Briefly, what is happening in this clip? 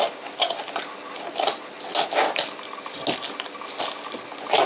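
Kitchen knife cutting and scraping raw chicken breast meat off the breastbone on a wooden cutting board. It makes irregular short scrapes and taps.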